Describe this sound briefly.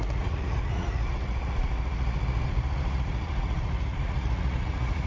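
KTM motorcycle running at low speed through town traffic, slowing to a crawl. Its engine and wind on the mic make a loud, steady low rumble.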